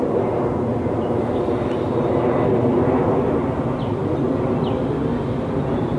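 A New York City subway train pulling out of an open-air station: a steady rumble of its wheels on the rails and its traction motors.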